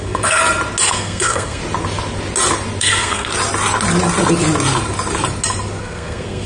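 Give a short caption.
A slotted metal spoon stirs chana dal simmering in sugar syrup in a metal kadai.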